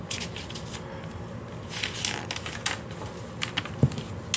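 Paper pages of a spiral-bound sketchbook rustling as they are handled and turned, a few short crackles at a time, with a soft thump about four seconds in.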